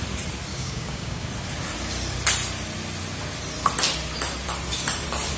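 Celluloid-type table tennis ball clicking off paddles and the table in a rally. One sharp click comes a little under halfway through, then a quicker run of clicks about every half second near the end.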